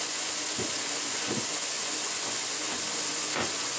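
Diced onion and red pepper sizzling steadily as they sauté in hot grease in a pan, with a few light knocks from stirring, the sharpest near the end.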